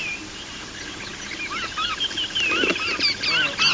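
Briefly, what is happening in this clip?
Chorus of wild birds chirping and calling, many short whistled notes overlapping.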